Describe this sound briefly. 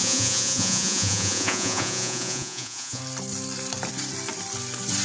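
Chayote pieces sizzling in a hot steel pot with a splash of water just added, stirred with a wooden spatula.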